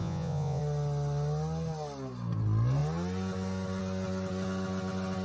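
TVS Apache RTR 160's single-cylinder four-stroke engine on its stock silencer, revved and held twice. It climbs and holds steady for about two seconds, drops back toward idle about halfway through, then climbs and holds again. A plain, normal stock exhaust note.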